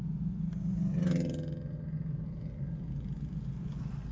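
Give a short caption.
A car driving on a paved road, a steady low rumble of engine and tyre noise.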